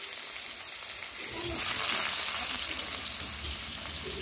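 Sliced onions sizzling steadily in hot oil with bay leaves in a kadai, the oil bubbling as the tempering goes in.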